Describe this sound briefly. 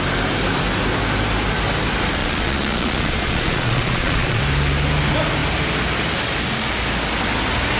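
Steady hiss of rain falling on a wet street.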